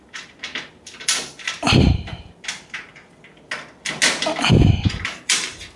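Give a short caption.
Metal drawer front being fitted onto a filing-cabinet drawer: a run of light metal clicks and taps.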